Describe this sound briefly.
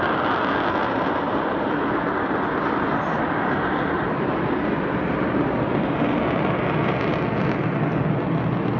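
Steady jet roar of an AV-8B Harrier's Rolls-Royce Pegasus turbofan passing overhead.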